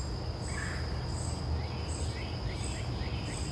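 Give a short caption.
Crickets and other insects chirping without pause.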